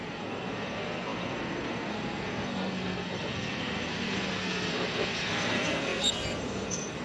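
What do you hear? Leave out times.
Road traffic at a city intersection.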